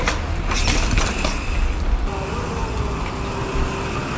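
Wind rumbling on a GoPro action camera's microphone as a mountain bike rolls over paving stones, with a few sharp clicks. About halfway this gives way to a steadier background with a low hum.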